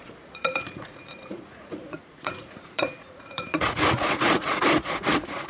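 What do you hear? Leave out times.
White cabbage being grated on a stainless steel box grater.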